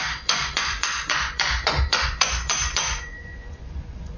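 Rapid hammer blows on steel, about three a second with a metallic ring, striking a snowmobile suspension balancer clamped in a vise; the blows stop about two and a half seconds in.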